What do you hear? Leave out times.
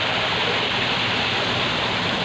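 Small multi-tiered garden waterfall, water splashing steadily off stone ledges into a pond.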